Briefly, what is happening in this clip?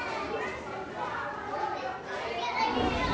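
Many young children's voices talking and calling out at once: the general hubbub of a busy classroom.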